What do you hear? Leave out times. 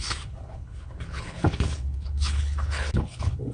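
Pages of a hardcover sticker book being turned one after another: paper swishing and rustling in short, irregular strokes, over a faint low hum.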